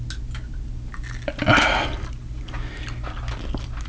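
Close-miked mouth sounds of someone chewing a Skittles candy: small wet clicks, with one louder burst of mouth noise about two seconds in.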